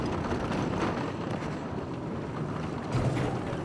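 Small car driving over a rough, potholed gravel road: a steady rumble of engine and tyres on gravel, with a louder low jolt about three seconds in.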